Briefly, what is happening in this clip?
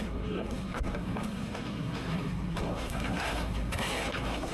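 Muffled, indistinct voices of people at work in a concrete bunker over a steady low hum, with scattered light knocks and crunches.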